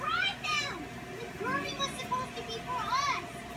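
High-pitched, child-like voices calling and chattering in short rising and falling phrases, over a steady faint hum.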